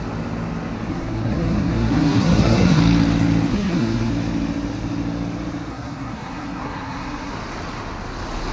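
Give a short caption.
Road traffic passing on a wet road.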